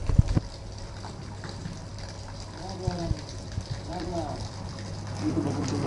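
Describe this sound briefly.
Water gushing steadily from a PVC pipe outlet into a catfish pond, refilling it with fresh water as the old water is changed.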